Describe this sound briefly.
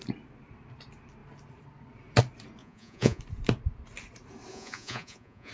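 A stack of comic books being handled: a few sharp knocks and taps.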